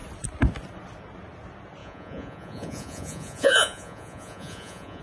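A woman hiccupping twice: short, sharp hiccups about half a second in and again about three seconds later.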